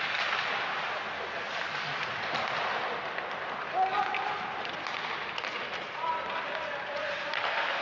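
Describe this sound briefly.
Ice hockey play: skate blades scraping the ice, with many sharp clacks of sticks and puck scattered throughout, and brief shouts from players.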